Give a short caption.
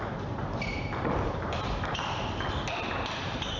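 Table tennis rally.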